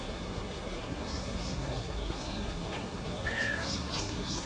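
Birds chirping in short, high, repeated calls, coming faster in the last second, over a steady background hiss.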